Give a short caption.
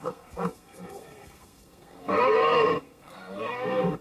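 Red deer stag roaring in the rut, in several calls.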